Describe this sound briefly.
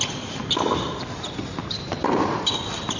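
Tennis ball struck back and forth by racquets in a baseline rally on a hard court.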